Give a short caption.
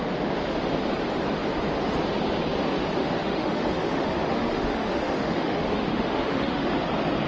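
Steady rushing of a rocky mountain stream's rapids and small cascades.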